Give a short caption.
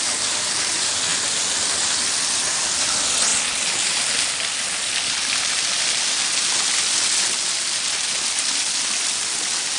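Small waterfall pouring off a rock ledge and splashing onto rocks in a shallow pool: a steady, even rush of falling water.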